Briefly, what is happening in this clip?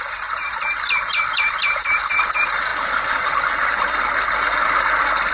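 Birdsong laid over a steady background hiss.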